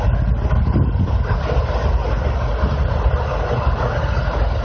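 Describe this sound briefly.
Ponsse Buffalo forwarder's diesel engine running steadily, with wind buffeting the microphone.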